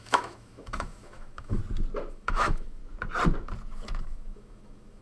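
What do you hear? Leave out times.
Cardboard trading-card boxes being handled: pulled out of a cardboard box and slid across a table, a series of short scrapes and rubs.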